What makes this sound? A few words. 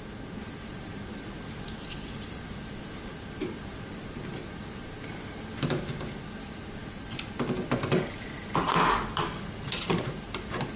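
desoldering pump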